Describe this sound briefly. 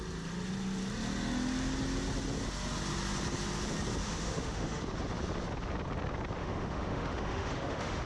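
Outboard motor accelerating a small motorboat.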